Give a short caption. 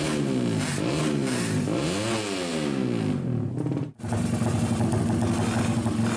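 200cc Honda drag bike's single-cylinder four-stroke engine through an open racing exhaust, revved up and down over and over in quick throttle blips.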